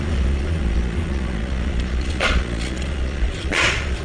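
Insulation paper being worked by hand into the steel slots of a three-phase induction motor stator during rewinding: two brief papery scrapes, the second louder and near the end, over a steady low hum.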